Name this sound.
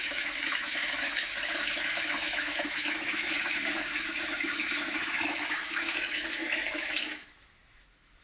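water splashing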